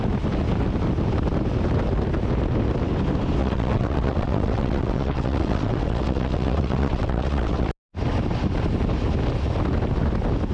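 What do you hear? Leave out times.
Steady rush of wind on the microphone and road noise from a motorcycle riding at road speed.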